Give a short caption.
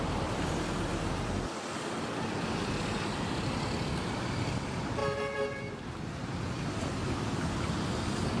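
Matador ME210LC-1 crawler excavator's diesel engine and hydraulics running steadily while it digs soil.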